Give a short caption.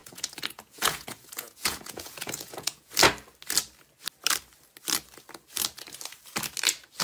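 Hands squeezing, stretching and kneading slime, giving a string of sharp wet pops and crackling clicks.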